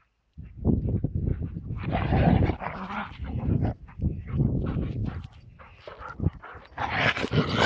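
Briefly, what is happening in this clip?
Two dogs running across grass: irregular bursts of movement noise without clear barks.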